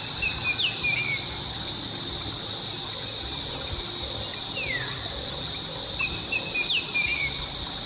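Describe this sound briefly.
Steady high-pitched drone of insects.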